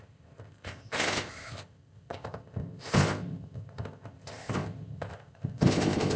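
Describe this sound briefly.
Ryobi cordless impact driver backing screws out of a plastic keyboard case in about ten short bursts of rapid hammering.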